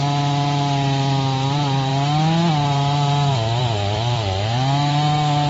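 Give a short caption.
Gasoline chainsaw running at high revs while cutting through a thick tree trunk.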